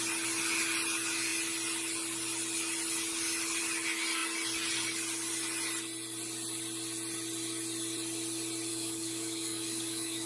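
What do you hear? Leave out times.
Sandblast cabinet's blast gun hissing as abrasive media strips rust from small pressed-steel toy truck parts, swelling louder in several stretches as the spray is directed at the metal. A steady hum runs underneath.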